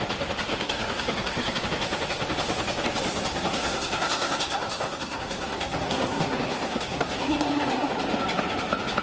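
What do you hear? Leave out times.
Bulleid Battle of Britain class steam locomotive 34072 '257 Squadron', a three-cylinder light pacific, working hard up a gradient with five coaches.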